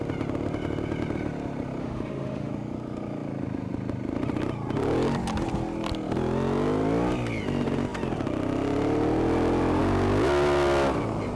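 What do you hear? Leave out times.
Beta trials motorcycle engine heard from on board while riding over rough ground, the revs rising and falling over and over as the throttle is blipped and eased.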